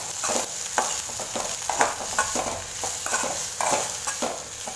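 Okra pieces frying in oil in a metal kadai, stirred and tossed with a spatula: irregular scraping and clinking strokes of the spatula on the pan over a steady sizzle.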